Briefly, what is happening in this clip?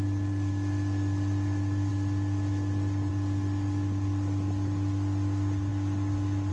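Boat engine running steadily at cruising speed, heard from inside the covered passenger boat as a loud, even drone that holds one pitch throughout.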